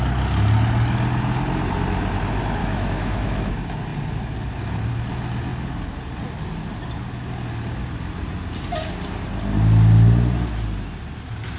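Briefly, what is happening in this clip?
Dump truck's Hino J07C six-cylinder diesel engine driving off, its low note rising and falling as it pulls away.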